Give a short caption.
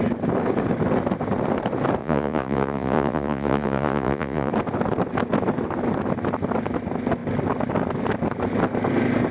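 Vehicle on the move, heard from inside or on board.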